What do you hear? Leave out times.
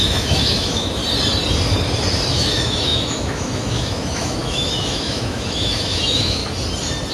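Continuous high background chirping of wildlife.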